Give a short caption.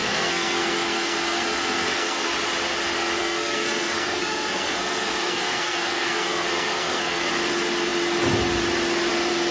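iRobot Roomba e5 robot vacuum running on a wooden floor: a steady whir of its vacuum motor and brushes with a steady hum, broken by a few brief soft knocks.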